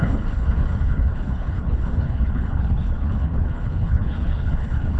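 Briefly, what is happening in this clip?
Running noise of a JR Kyoto Line local electric train at speed, heard from inside behind the driver's cab: a steady low rumble of wheels on rail with a faint whine above it.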